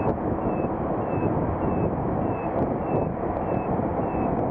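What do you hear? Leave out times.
Wind rushing over the microphone with the running noise of a motorcycle cruising at speed on a highway.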